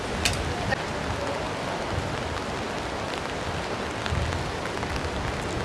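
Steady rain falling, an even hiss with a couple of sharp drip-like ticks about half a second and a second in.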